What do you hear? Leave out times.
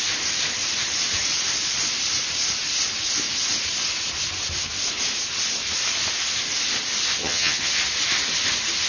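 Hand polishing pad rubbing abrasive compound into the painted aluminium hood of a Ford Mustang.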